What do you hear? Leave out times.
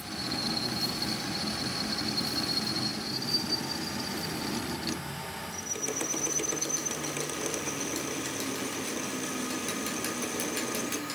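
Metal lathe running, its cutting tool facing the steel end of a rear axle shaft held by its flange in a three-jaw chuck.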